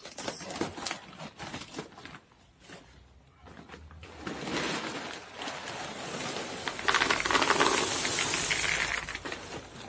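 Plastic bag crinkling as it is opened and handled, then LECA expanded clay pebbles pouring from the bag into a flowerpot. The pour is a dense rattling rush, loudest for about two seconds near the end.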